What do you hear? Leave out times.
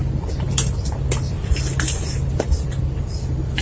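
A steady high-pitched buzz of insects.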